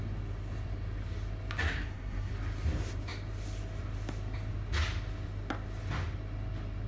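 Light knocks and taps of a hand handling a small toy robot on a wooden desk, about five in all, the loudest about five seconds in, over a steady low electrical hum.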